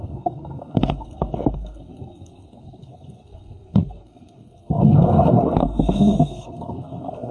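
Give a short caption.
Underwater recording of scuba divers breathing through regulators.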